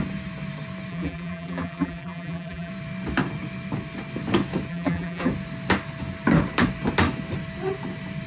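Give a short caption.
Irregular clicks and knocks of a replacement headlight assembly being handled and set into place in a car's front end.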